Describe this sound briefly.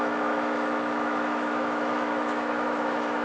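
Aquarium equipment humming steadily, with the constant bubbling and trickle of water from the tank's air line and bubble disc, and faint scattered ticks of bursting bubbles.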